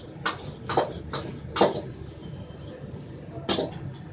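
Metal ladle clanking against a wok during stir-frying: five sharp strikes about half a second apart, then one more near the end, over the steady rush of a high-flame gas wok burner.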